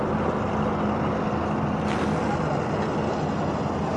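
Excavator's diesel engine running steadily as its hydraulic arm moves the bucket, with a short hiss about halfway through.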